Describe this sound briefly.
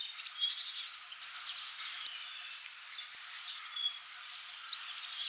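Birds chirping.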